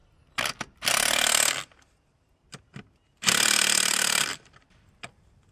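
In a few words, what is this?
impact wrench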